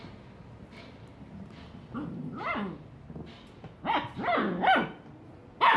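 Black Labrador retriever puppy barking and yipping in three short bursts, about two, four and six seconds in, growing louder toward the end.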